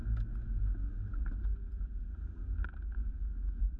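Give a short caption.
Toyota Hilux 4WD driving along a rough, muddy dirt track, heard from inside the cabin: a steady low engine and road rumble with scattered sharp clicks and rattles.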